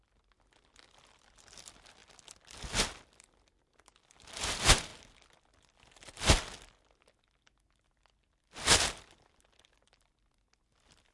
Sound effects > Human sounds and actions
RAINCOAT FOLEY AKG-C414 03
Unprocessed, Clean Thin-Sheet plastic polythene poncho Raincoat foley with various movements recorded in studio with an AKG-C414 XL- II condenser microphone (Cardioid Configuration). Recording done in Reaper 7.42. Recording is done very close to the microphone, so you may have to do a highpass and reduce volume for most purposes. Recommended use is to take small bits from the longer sound to suggest movement. Recorded at the World University of Design sound studio, Sonipat, Delhi NCR, India.